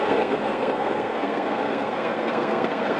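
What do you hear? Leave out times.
Electric stone grain mill grinding wheat into flour.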